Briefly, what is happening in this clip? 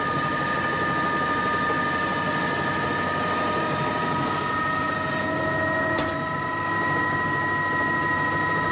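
Helicopter in flight, heard from inside the cabin: a steady turbine whine over rotor and engine noise.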